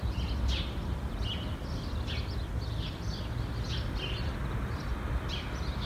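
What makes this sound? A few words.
bird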